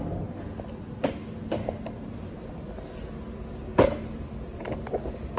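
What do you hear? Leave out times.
Scattered light knocks and clicks.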